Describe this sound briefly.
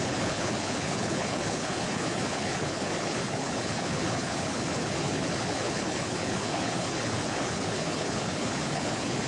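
Water released from a dam spillway pouring down the concrete chute as white water, a steady rushing noise.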